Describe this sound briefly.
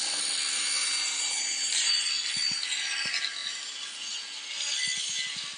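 Table saw with a 216 mm, 64-tooth thin-kerf blade crosscutting 12 mm plywood.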